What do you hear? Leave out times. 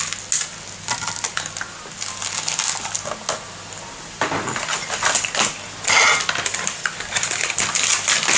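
Crusty bread roll crackling as it is broken apart by hand and eaten.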